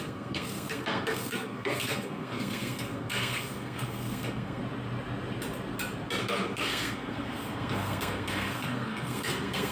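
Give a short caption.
Steel spatulas clinking and scraping on the frozen metal plate of a rolled ice cream machine, chopping and spreading the ice cream mix in quick irregular taps. A steady low hum of the machine's refrigeration compressor runs underneath.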